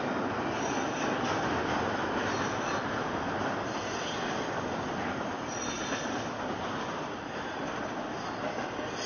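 Freight train's double-stack container cars rolling past: a steady rush of wheel and rail noise. Brief high-pitched wheel squeals break in every couple of seconds.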